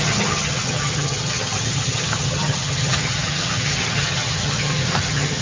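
Water running steadily in a backyard goldfish pond, a continuous even trickle.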